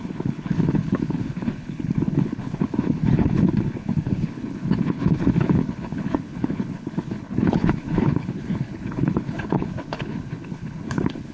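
Mountain bike going downhill over rough trail: tyres rumbling on the ground, with frequent knocks and rattles from the bike. The sharpest knock comes about seven and a half seconds in.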